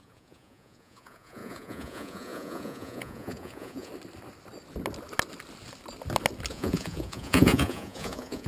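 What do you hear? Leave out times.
Water sloshing against a small aluminum fishing boat with wind on the microphone, building to splashing and sharp knocks against the hull as a muskie hits the lure right beside the boat.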